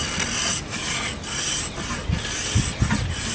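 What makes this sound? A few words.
wood scraping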